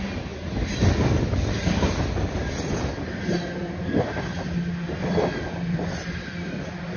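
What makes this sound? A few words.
freight train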